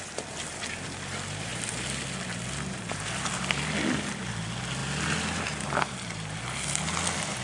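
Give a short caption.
Nissan Patrol 4x4's engine working at low speed through deep mud ruts.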